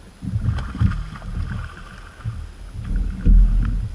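Uneven low rumble of wind on the microphone and water moving against a fishing kayak's hull, with a louder bump about three and a half seconds in.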